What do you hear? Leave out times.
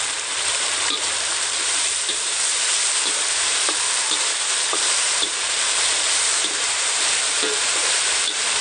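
Beef pieces sizzling in hot oil in a wok, stirred and scraped with a metal spatula, with scattered light clicks of the spatula against the pan over the steady hiss.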